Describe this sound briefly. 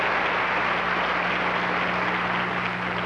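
Audience applauding.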